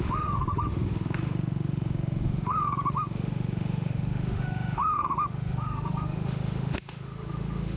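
Motorcycle engine running steadily while riding along. A short, quickly pulsed call is heard over it about five times.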